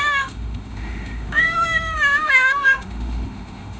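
Kitten meowing while licking at a feeding tube: a short call that trails off about half a second in, then a longer, wavering meow lasting about a second and a half.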